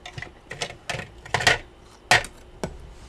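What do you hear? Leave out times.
Freezer frost crunching in bursts of dense crackling.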